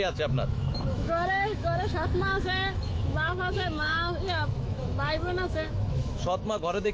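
A high-pitched voice speaking, over a steady low background rumble.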